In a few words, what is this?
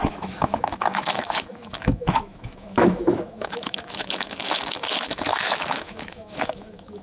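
plastic wrapper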